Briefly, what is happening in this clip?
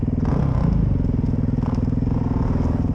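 Dirt bike engine running continuously on a trail ride, its pitch rising and falling several times as the throttle is worked.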